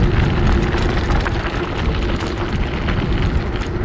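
Bicycle tyres crunching over a gravel road, with wind buffeting the microphone in a low rumble and a faint steady hum underneath.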